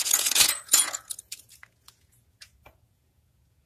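Loose steel hardware clinking and rattling as a broken U-bolt from the antenna's mast mount is handled against the pipe. There is a dense clatter for about a second, then a few scattered clicks.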